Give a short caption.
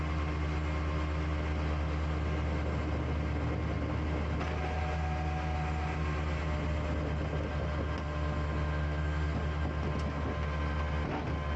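Flatbed tow truck's engine running steadily, a deep even drone, while it powers the winch pulling an overturned truck back upright.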